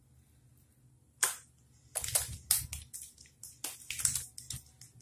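Oiled hands slapping and pressing a thin sheet of msemen dough flat against a marble countertop: a run of short, wet slaps. The first comes about one and a half seconds in, then several in quick succession.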